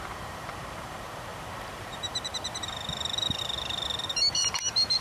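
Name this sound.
killdeer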